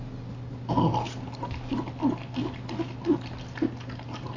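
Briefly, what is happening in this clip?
French bulldog feeding at its stainless steel bowls: short, irregular mouth and bowl sounds over a steady low hum.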